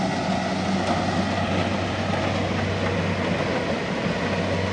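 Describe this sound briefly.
Kubota DC-70 rice combine harvester running under load while cutting and threshing standing rice.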